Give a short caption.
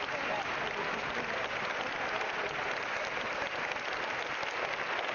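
A large audience giving a standing ovation: steady, continuous applause with no break.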